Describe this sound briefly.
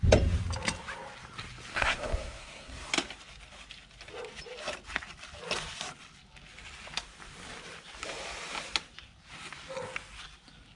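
Metal-on-metal clicking and clanking of pliers against rear drum brake shoes, springs and hold-down pins of a Ford Transit MK6 as the shoes are taken off the backing plate, with a couple of heavier knocks.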